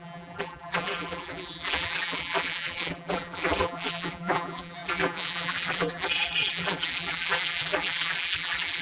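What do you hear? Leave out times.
Thin clear plastic packaging bags crinkling as the packed accessories are picked up and handled.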